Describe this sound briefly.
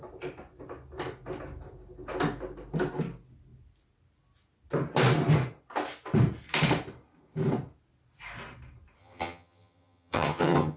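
Plastic touchscreen housing being handled and opened with a screwdriver: irregular clicks, knocks and clunks of hard plastic.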